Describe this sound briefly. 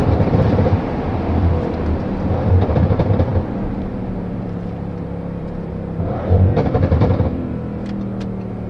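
Tuned Audi RS7 C8's twin-turbo V8, heard from inside the cabin while driving. The engine note rises and falls with the revs, with several brief surges in loudness.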